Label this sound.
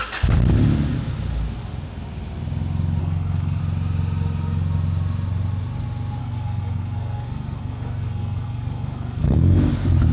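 car exhaust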